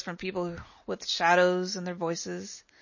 Speech > Solo speech
“One Last Case” (noir / mystery / reflective monologue)
A moody noir character piece full of rain-soaked tension and mystery. Ideal for voice acting practice, audio drama intros, or stylistic narration. Script: The rain hadn’t let up in three days. It tapped on the windows like it had something to say—but I’d stopped listening a long time ago. I told myself I was done. Closed the office. Packed up the files. No more missing husbands. No more “discreet” photos. No more midnight phone calls from people with shadows in their voices. But then she walked in. Green coat. Red lipstick. Eyes like she hadn’t slept in a decade. “You don’t know me,” she said, “but you knew my brother. He trusted you.” I shouldn’t’ve asked. I should’ve told her I was out of the game. But I didn’t. Because the thing is… I did know her brother. And I still had blood on my hands.
Script, noirstory, detectivemonologue, voiceover